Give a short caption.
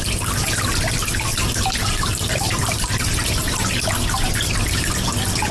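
Onion and spices frying in oil in an aluminium karahi, a steady crackling sizzle, with a wooden spatula stirring and scraping the pan at times.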